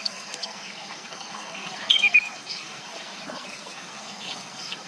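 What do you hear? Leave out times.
Nutria chewing water plants: soft, irregular crunching clicks, faint against outdoor background noise with a thin, steady high-pitched tone.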